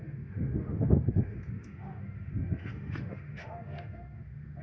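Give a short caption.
Indistinct background voices over a steady low hum.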